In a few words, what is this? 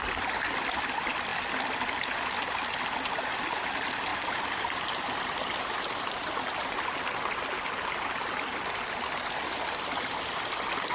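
stream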